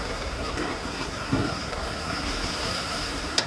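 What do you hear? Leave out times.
Street-food stall cooking noise.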